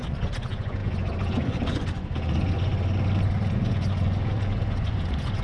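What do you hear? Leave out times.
Small utility buggy's engine running at a steady low speed as it drives along a rough dirt track, with a steady low hum and scattered light knocks and rattles.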